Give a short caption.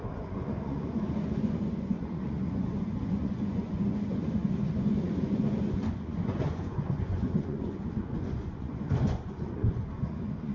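Running noise of a Manchester Metrolink M5000 tram heard from inside the passenger car.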